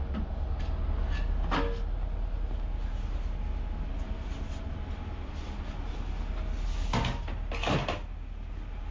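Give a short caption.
Ratchet straps and their metal hooks and buckles being handled on a curtainsider trailer's load bed: irregular sharp clanks and clicks, some in quick clusters, over a steady low rumble.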